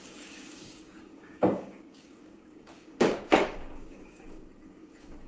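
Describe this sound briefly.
Kitchenware being handled: several separate sharp knocks and clatters of pots, dishes or cupboard doors.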